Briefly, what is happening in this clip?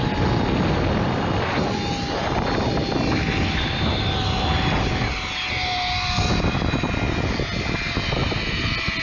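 ZipRider zipline trolley running along its steel cable: a thin whine that falls slowly in pitch through the ride, under loud wind rushing over the microphone that rises and dips.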